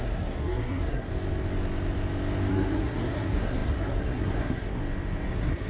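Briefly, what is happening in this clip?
Motor scooter engine running steadily while riding, with wind rush over the microphone.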